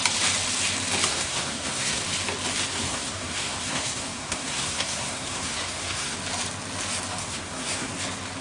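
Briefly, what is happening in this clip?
Potatoes, shimeji mushrooms and minced meat with ketchup sizzling in a hot frying pan while being stir-fried with chopsticks, with sharp clicks of the chopsticks against the pan.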